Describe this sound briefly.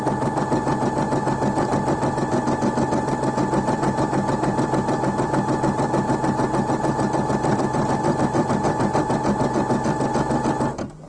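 Brother M280D computerised embroidery machine stitching out a design at a steady speed: a fast, even needle clatter over a steady motor whine.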